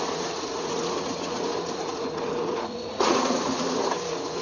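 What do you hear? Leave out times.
Bissell bagless upright vacuum running on carpet, its motor holding a steady whine. Crackling and rattling come through as it sucks up a pile of lint, grit and small hard bits, rising and falling as the head passes back and forth over the pile.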